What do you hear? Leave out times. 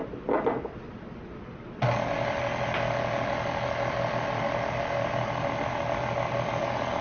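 Two short knocks.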